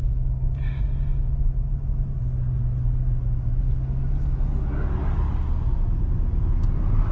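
C8 Corvette cruising at low speed on a back road: a steady low engine and exhaust drone under road noise, which swells briefly twice.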